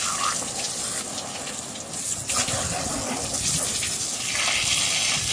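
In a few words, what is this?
garden hose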